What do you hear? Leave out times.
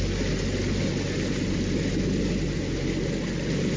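Bass boat's outboard motor running steadily under way, with a low engine rumble, water noise off the hull and wind on the microphone.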